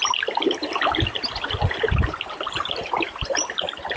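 River water running and babbling, with a few dull low thumps, the strongest a little past two seconds in.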